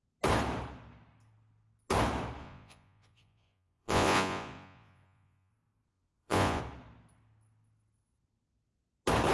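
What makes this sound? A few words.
pistol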